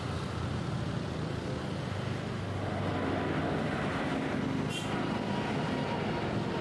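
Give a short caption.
Airbus A350-941's Rolls-Royce Trent XWB jet engines at takeoff thrust as the airliner lifts off and climbs.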